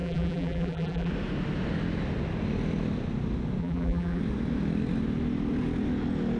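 Close street traffic heard from a bicycle: motorcycle, tricycle and jeepney engines running nearby over a steady low rumble.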